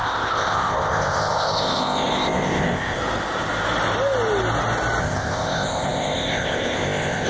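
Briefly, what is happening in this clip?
A convoy of heavy diesel semi trucks driving past one after another at low speed, their engines running steadily.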